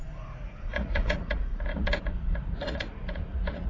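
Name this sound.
clicking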